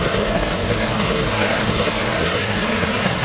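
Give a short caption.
Caterpillar D5G crawler dozer working, its diesel engine running steadily under load while the steel tracks move and the blade pushes into gravel.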